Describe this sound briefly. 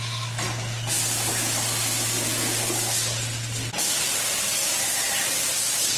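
Goat milking parlour machinery running.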